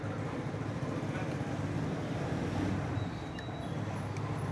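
Steady low rumble of background machine or traffic noise, with a few faint clicks as a screwdriver works the needle-plate screw of an industrial sewing machine near the end.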